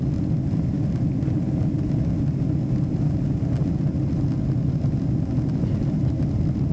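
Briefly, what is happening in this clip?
Inside an airliner cabin during takeoff and climb: the jet engines and airflow make a loud, steady roar.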